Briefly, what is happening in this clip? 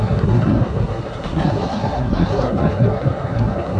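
Wolf X Pro electric scooter riding at speed: heavy wind rush on a helmet-mounted microphone, with the motor's thin electric whine over it. The whine rises in pitch a few times as the scooter speeds up.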